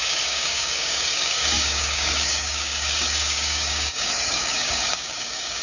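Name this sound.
frying pan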